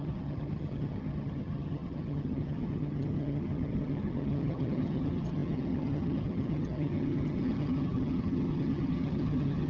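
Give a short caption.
Approaching train: the low, steady rumble of its locomotive engines growing gradually louder.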